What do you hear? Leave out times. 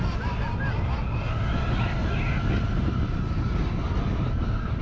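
Steel roller coaster train running along its track at speed, with a heavy rush of wind on the microphone and a low rumble throughout. Riders' voices shout in short rising and falling calls over it.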